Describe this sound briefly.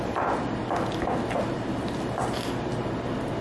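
Potatoes being mashed by hand with a plastic potato masher in a glass bowl: a series of irregular soft thuds as the masher is pushed down through the potatoes.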